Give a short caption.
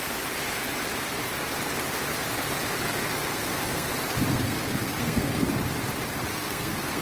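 Heavy rain falling steadily on an asphalt road and roadside plants, a dense even hiss.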